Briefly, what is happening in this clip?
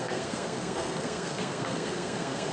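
Writing by hand: faint scratches and a few light taps of the writing tool, over a steady background hiss.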